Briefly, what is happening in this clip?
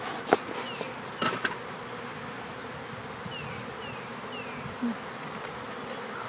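Honeybees buzzing steadily around an opened hive.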